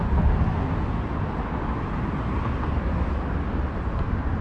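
Steady street traffic noise, a continuous low rumble of road vehicles without any single event standing out.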